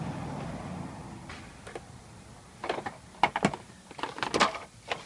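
A plastic toy fire truck knocking and clattering against a child's plastic slide in a series of irregular sharp knocks and scrapes, most of them in the second half. A low steady hum fades away over the first second or so.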